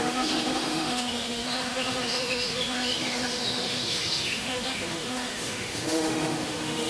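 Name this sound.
insect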